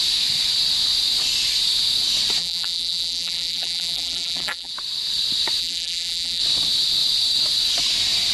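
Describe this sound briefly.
Rainforest insects droning steadily in one high, even band, with a few sharp clicks and snaps scattered through.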